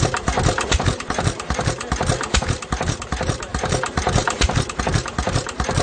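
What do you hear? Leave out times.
International Harvester Type M 3 HP hit-and-miss engine running with a rapid, even beat, its crankcase breather check valve stuck so that pressure builds up in the crankcase.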